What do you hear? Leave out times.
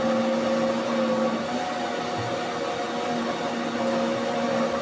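Countertop blender motor running steadily, blending soaked beans and water that are already a smooth batter.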